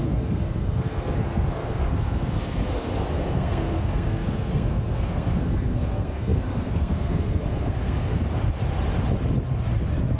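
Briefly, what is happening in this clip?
Wind buffeting the microphone, a steady low rumble, over small waves breaking and washing up a sandy beach.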